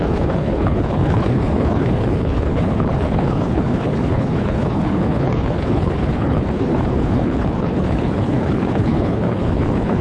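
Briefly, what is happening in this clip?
Motorcycle cruising at highway speed, heard from a camera mounted on the bike: a steady, low, even rush of wind on the microphone mixed with engine and tyre noise.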